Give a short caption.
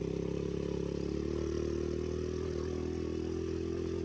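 Dirt bike engine running under a rider, its revs rising and falling as the throttle is worked.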